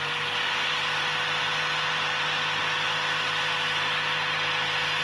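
Small electric angle grinder running unloaded at full speed, about 9,100 rpm on full mains voltage: a loud, steady motor whine that holds one pitch throughout.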